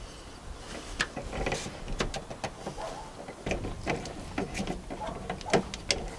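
Hands working a clear plastic fuel hose onto a small fitting: irregular clicks, taps and rubbing of tubing and plastic parts.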